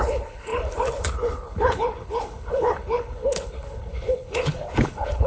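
An animal's short rising-and-falling cries, repeating about three times a second and thinning out toward the end. A few sharp knocks sound over them, the loudest about five seconds in.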